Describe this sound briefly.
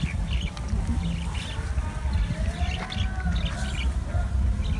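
Birds chirping and calling: many short high chirps and a few curving calls scattered throughout, over a low steady rumble.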